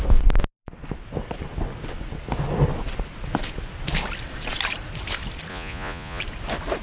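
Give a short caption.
Footsteps splashing and sloshing through shallow water on a lane, trainers treading through it in uneven splashes.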